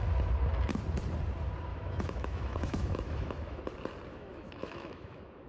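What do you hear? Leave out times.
Aerial firework shells bursting in a rapid volley.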